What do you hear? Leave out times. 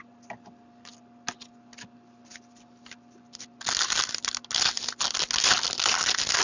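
Foil hockey-card pack wrapper handled, torn open and crinkled by hand.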